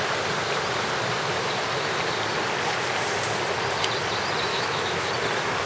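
Mountain stream rushing steadily, an even wash of water noise, with a few faint high chirps about halfway through.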